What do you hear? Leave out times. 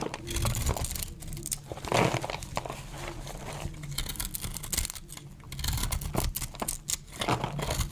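Utility knife blade cutting and shaving dry soap: dense crackling, crunching scrapes as brittle flakes break away.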